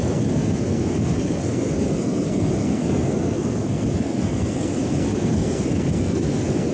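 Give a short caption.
Steady low rushing of surf breaking on a sandy shore, with wind buffeting the microphone.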